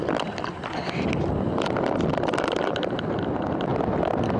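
Wind rushing over the microphone with rolling tyre noise from a moving e-bike, with scattered small clicks and rattles.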